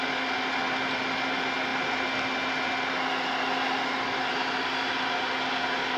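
Hair dryer running on its hot setting, blowing on a metal eyelash curler to warm it: an even rush of air with a steady motor whine.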